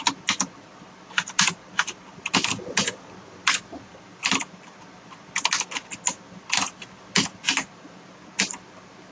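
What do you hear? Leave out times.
Typing on a computer keyboard: keystrokes in irregular bursts with short pauses between them.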